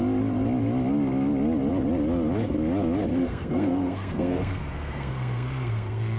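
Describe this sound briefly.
GasGas MC125 two-stroke motocross bike engine being ridden hard, its pitch rising and falling over and over as the throttle is worked and gears change.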